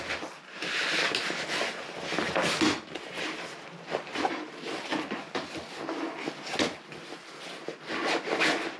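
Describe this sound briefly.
Camping cot's fabric bed rustling and swishing as a long pole is pushed through its side sleeve.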